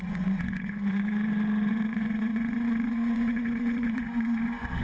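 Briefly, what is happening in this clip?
Suzuki sport motorcycle engine running under load while riding, its note slowly rising and falling with the throttle. Wind rumbles on the microphone in gusts.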